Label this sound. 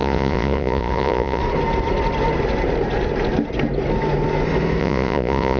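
car engine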